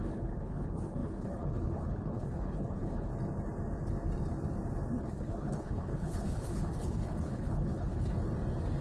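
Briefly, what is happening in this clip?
Steady low rumble of engine and tyre road noise inside a moving car's cabin.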